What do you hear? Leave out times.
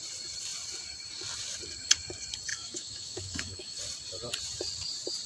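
A steady high-pitched chorus of forest insects, with soft wet clicks and smacks of someone eating close to the microphone, chewing and eating rice by hand. A few sharper ticks stand out.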